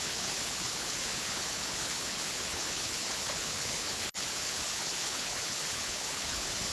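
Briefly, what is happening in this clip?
Waterfall rushing in a steady, even hiss.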